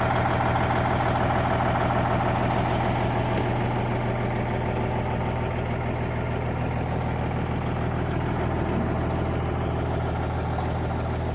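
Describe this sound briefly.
Diesel engine of a 2001 Peterbilt 379 truck tractor idling steadily.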